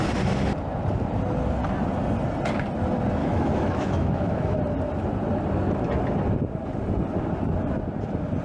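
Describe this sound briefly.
Articulated city tram passing close by and pulling away.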